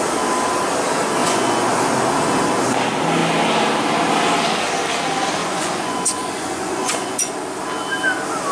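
Air-powered vacuum fluid extractor hissing steadily as shop air rushes through it. A few sharp clicks sound a little past halfway, and a short wavering squeak comes about eight and a half seconds in.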